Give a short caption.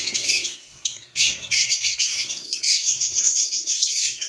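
A flock of lovebirds chattering in an aviary: a dense, shrill mass of chirps.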